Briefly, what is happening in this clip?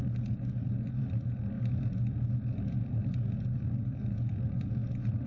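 Steady, loud rumble of wind buffeting a bike-mounted GoPro's microphone, mixed with mountain-bike tyres rolling on asphalt at speed.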